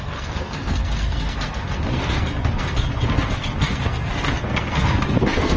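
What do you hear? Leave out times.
Shopping cart rolling across an asphalt parking lot, its wheels and basket rattling.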